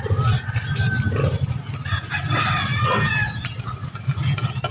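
A rooster crowing, heard over a steady low rumble.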